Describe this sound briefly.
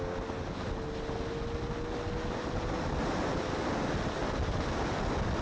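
Tuned racing motorcycle engine accelerating hard.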